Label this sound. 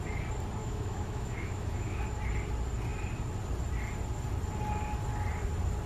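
night chirping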